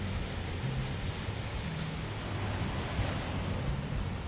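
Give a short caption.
Small waves breaking and washing up a sandy shore, with wind buffeting the microphone.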